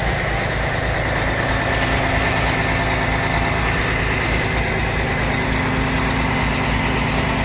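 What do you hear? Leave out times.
Engine of a propane-fuelled Heli 5000 lb pneumatic-tyre forklift running steadily at low revs.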